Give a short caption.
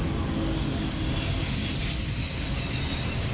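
CSX freight train of autorack cars rolling past at close range: a loud, steady rumble of wheels on rail, with high squealing from the wheels on the curved track that comes and goes.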